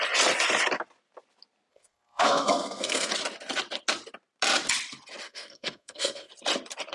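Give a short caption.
Cardboard and plastic packaging of a Pokémon card box being handled and opened: irregular rustling, crinkling and clicking.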